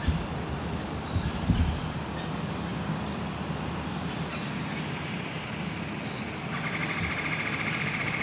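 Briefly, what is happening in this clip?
Steady, high-pitched chorus of crickets and other insects.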